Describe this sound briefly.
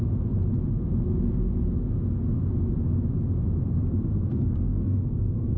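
F56 Mini JCW's B48 2.0-litre turbocharged four-cylinder engine running at a steady cruise, a low drone with tyre and road noise and no revving.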